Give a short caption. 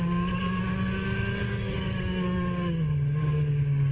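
IAME X30 125cc single-cylinder two-stroke kart engine at racing speed, heard onboard: its note climbs as the kart accelerates and drops as it slows for corners, over and over.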